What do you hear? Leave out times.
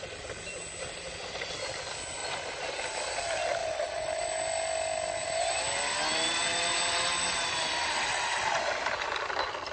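Electric motor and propeller of a Multiplex PC-6 Porter foam model plane whining as it taxis over grass, the pitch rising and falling with the throttle. It grows louder as the model comes close.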